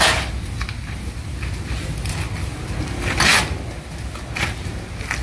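A few knocks and scrapes of a log being loaded onto a two-wheeled hand cart, the loudest a short scrape about three seconds in, over a steady low rumble.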